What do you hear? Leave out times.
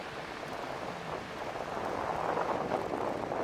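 Small surf washing onto a sandy beach.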